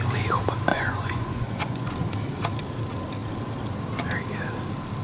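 Hushed whispering, in short bursts near the start and again about three and a half seconds in, with a few light clicks between them.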